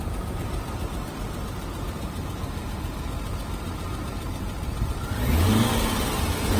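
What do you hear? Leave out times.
Nissan GU Patrol's 4.5-litre petrol straight-six idling steadily.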